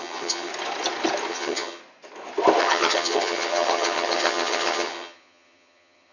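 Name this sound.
sewing machine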